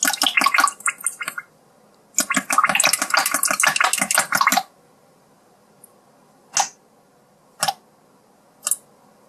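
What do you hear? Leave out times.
Slime squelching and crackling as it is squeezed out of a small soft plastic bottle toy, in two wet bursts.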